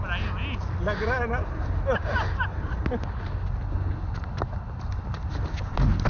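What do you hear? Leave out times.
Players' voices calling in the distance.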